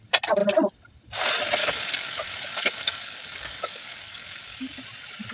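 Food tipped into hot oil in a pot, sizzling sharply at once about a second in, then settling to a steadier, fainter sizzle, with a few light clicks of a spoon against the pot.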